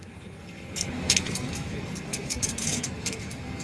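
Handcuffs clinking as they are unlocked and taken off, a quick run of metallic clicks and jingles starting about a second in, over a low background murmur.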